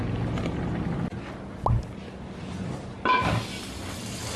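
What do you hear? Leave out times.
Diced sausage sizzling in hot oil in a wok and being stirred with a spatula.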